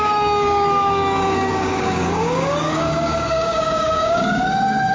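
Fire truck siren wailing on a tiller ladder truck pulling out on a call. One long tone slowly falls in pitch, then rises again about two seconds in and holds, over the low rumble of the truck's engine.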